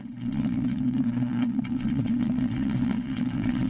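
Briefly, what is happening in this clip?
Citroën SM Bandama rally car's Maserati V6 heard from inside the cabin, running hard and steady at speed.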